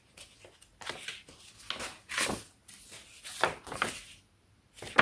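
Sheets of dried tea- and coffee-dyed paper rustling and crackling as they are handled and turned over, in several short swishes with the loudest near the end.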